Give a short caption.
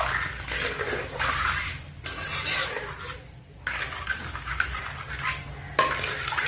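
Metal spatula stirring and scraping through a wet masala gravy in a large metal kadhai, with the liquid sloshing against the pan, as water is mixed into the fried mustard paste. The stirring comes in several stretches broken by brief silent gaps.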